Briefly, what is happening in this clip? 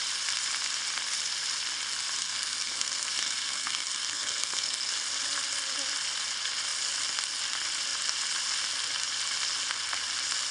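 A whole chicken with shallots, garlic and red chillies frying in oil in a pan.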